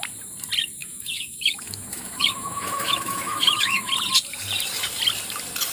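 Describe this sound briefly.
A cockatiel bathing in a plastic water dish: faint splashing and wing fluttering.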